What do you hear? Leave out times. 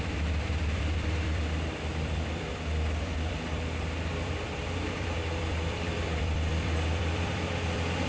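Hino 500 dump truck's diesel engine pulling through mud as the truck drives slowly past.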